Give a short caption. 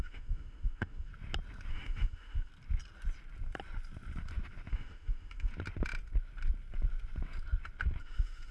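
Mountain bike descending a rough forest singletrack, heard through a rider-mounted camera: a constant low rumble of wind and vibration on the microphone, with frequent sharp clicks and knocks as the bike rattles over the bumpy trail.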